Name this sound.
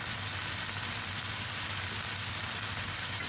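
frying pork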